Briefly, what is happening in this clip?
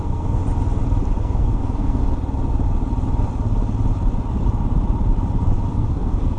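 Motorcycle engine running steadily while riding, its note rising and falling a little with the throttle, over a constant low rumble.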